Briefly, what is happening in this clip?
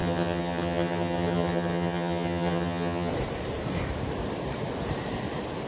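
Steady rushing of river water spilling over a low dam, an unbroken noise without pauses.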